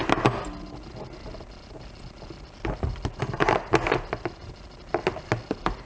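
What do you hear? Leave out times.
Handling noise from a motorcycle throttle body assembly in a plastic tub as its vacuum hoses are pulled off.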